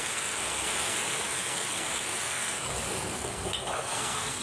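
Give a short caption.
Chinese water spinach stir-frying in a wok: a steady sizzle, with the metal spatula now and then scraping and knocking against the pan.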